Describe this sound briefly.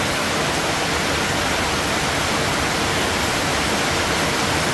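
Steady rain falling, an even, unbroken rush that stays at the same level throughout.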